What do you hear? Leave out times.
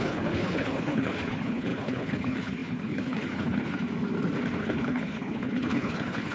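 Diesel-hauled passenger train approaching.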